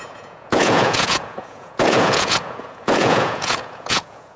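Remington Tac-14 12-gauge pump-action firing in quick succession: three loud shots about a second apart, each followed by a couple of quick sharp knocks, with a fourth shot right at the end.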